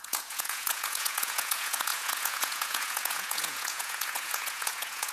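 Audience applauding: a steady patter of many hands clapping, with single sharp claps standing out, starting just after the start.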